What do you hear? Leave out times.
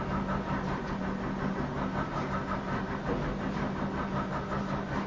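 A slow-moving train heard from the front cab: its engine running with a steady hum, with a few clicks from the wheels on the track.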